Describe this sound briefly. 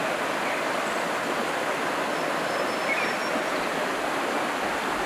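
Running water of a stream in the valley below: a steady, even rushing hiss.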